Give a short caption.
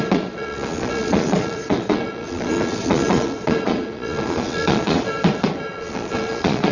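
Odakyu Line train running through a level crossing, its wheels clattering over the rail joints, while the crossing's warning bell keeps ringing.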